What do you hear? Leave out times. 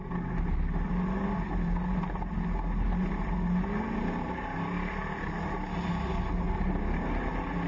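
Land Rover safari racer's V8 engine heard from inside the car, running hard under load and rising in pitch again and again as it revs up through the gears across rough grass.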